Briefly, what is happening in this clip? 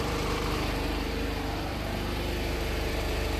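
A high-compression diesel engine converted to run on woodgas, running steadily at about 3000 rpm under a 1.5 kW load.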